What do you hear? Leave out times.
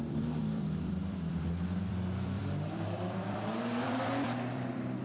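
Drift cars' engines revving up and down over and over, more than one at a time, with tyres squealing as they slide.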